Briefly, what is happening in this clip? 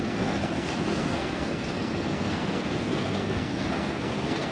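Freight train of tank wagons rolling past at close range: a loud, steady rumble and clatter of steel wheels on the rails.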